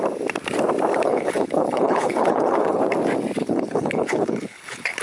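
Ice skates gliding and scraping over thin, clear lake ice, with many sharp clicks and ticks from the ice under the blades. The scraping drops away briefly near the end.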